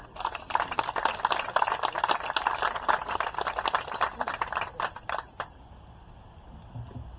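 Crowd applauding, dense clapping that dies away about five and a half seconds in.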